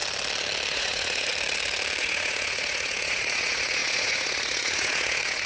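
Parkside PGSA 4 A2 cordless shrub shears running steadily, the reciprocating shrub blade buzzing as it cuts through thuja foliage.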